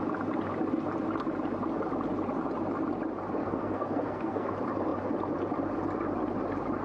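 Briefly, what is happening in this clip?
Steady rushing and gurgling of water from aquarium filtration and aeration.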